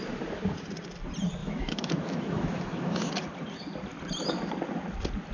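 Knife cutting a fillet off a grunter on a rock: an irregular, scratchy crackle of the blade working through skin and flesh, with scattered small clicks.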